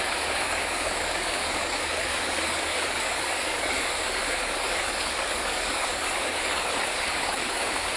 七腳川溪, Ji'an Township - Stream
Stream, Hot weather
Binaural recordings
Hualien County, Taiwan, 28 August 2014